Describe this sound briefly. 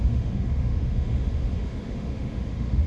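Car driving, with a steady low rumble of engine and tyres under an even hiss of road noise.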